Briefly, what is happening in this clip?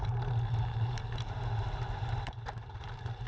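Bicycle ride over rough, cracked concrete heard from a handlebar-mounted camera: a loud steady rumble with frequent rattles and knocks as the bike jolts over the bumps.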